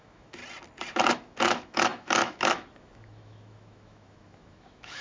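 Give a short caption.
Cordless drill driving screws in several short bursts with pauses between, fixing gutter brackets to a timber beam.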